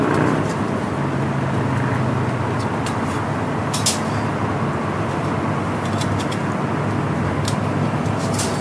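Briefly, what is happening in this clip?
A steady low rumble of background noise.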